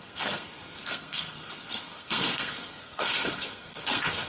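A few faint, scattered knocks and scuffs from a person moving about and handling things in a small room. The loudest comes near the end.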